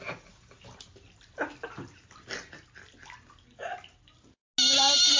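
An otter calling in loud, high squeals that waver up and down in pitch, starting just under a second before the end. Before that there are only faint, scattered short sounds.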